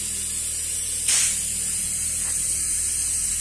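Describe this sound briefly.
Paint spray gun applying primer to a steel ship's hull: a steady high hiss of spraying over a steady low machine hum, with a few short clicks.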